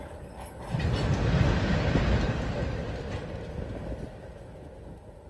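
Freight train rolling past at low speed, covered hopper cars rumbling along the rails. The sound swells about half a second in, then fades steadily as the train moves away.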